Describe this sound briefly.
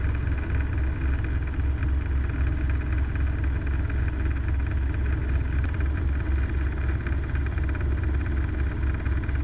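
Robinson R22 helicopter's engine and main rotor heard from inside the cockpit during takeoff and climb-out.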